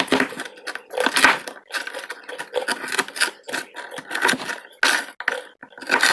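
Chef's knife chopping crispy, meaty chicharrón (fried pork) on a wooden cutting board: irregular crunching cuts, each ending in a knock of the blade on the board, about one or two a second.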